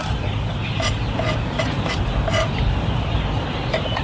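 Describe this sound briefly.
Knife chopping green onions on a thick wooden chopping block.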